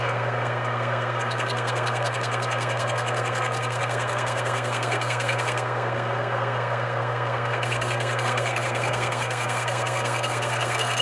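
Metal lathe running with a steady motor hum while the tool cuts a cast flywheel, the cut giving a rapid, even ticking. The ticking stops about five and a half seconds in and starts again about two seconds later, and a sharp click sounds near the end.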